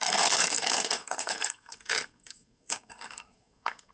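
Plastic beads clattering against a clear plastic storage container as they are scooped out by hand, a dense rattle for the first couple of seconds, then a few separate clicks.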